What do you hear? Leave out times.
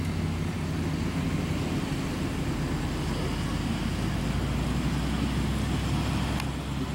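A steady low motor drone, as from an idling engine, runs throughout.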